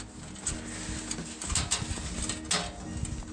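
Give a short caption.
Hand tools clicking and knocking on the steel hardware of a bandsaw mill's saw head while its adjustment bolts are turned in: a few sharp metallic clicks.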